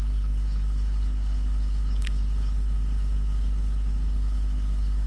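Steady low electrical hum with a stack of overtones, typical of mains hum picked up by the recording microphone, with a faint higher steady tone above it. A single sharp click about one and a half seconds in.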